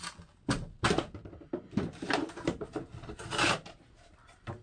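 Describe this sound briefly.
Quick knocks and taps on wood as the top shelf of a wooden boat icebox is worked loose with a hand tool. The strikes come in clusters of several at a time with short pauses between them.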